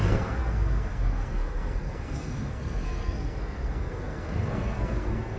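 Busy city street traffic, with a heavy motor vehicle's engine rumbling as it passes close, loudest in the first second or two, then a steady road-noise background.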